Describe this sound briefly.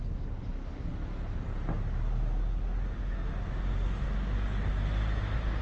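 Vehicle noise.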